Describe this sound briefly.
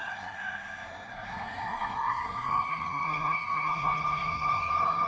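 Several emergency-vehicle sirens wailing at once, their pitches rising and falling slowly and overlapping, over a low vehicle rumble.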